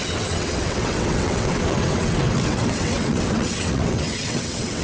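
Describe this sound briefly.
Double-stack intermodal freight train's well cars rolling past close by: steady, loud noise of steel wheels running on the rails.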